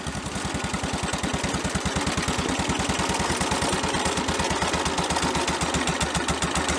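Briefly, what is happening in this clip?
Cub Cadet 122 garden tractor's 12 hp single-cylinder engine running with a steady, rapid beat.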